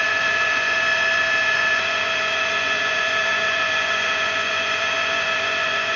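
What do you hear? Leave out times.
Steady whine and hum of a helicopter's turbine and gearbox heard from inside the aircraft, several fixed high tones over a constant hiss.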